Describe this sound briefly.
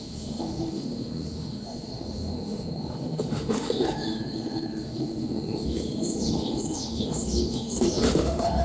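Birds chirping and calling over a steady high-pitched insect drone.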